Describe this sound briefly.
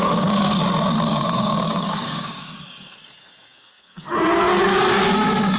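Alligator bellowing: two loud, deep, drawn-out roars.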